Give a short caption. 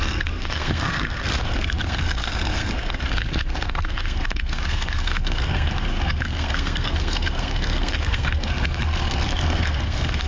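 A leisure kart racing on a wet track: its engine note rises and falls faintly under a loud, steady crackling noise and a strong low rumble, like wind and spray hitting the microphone.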